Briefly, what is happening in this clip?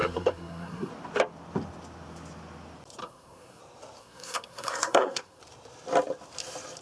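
Scattered metal clicks and knocks as the valve cover of a Caterpillar 3126 diesel engine is worked loose and lifted off by hand.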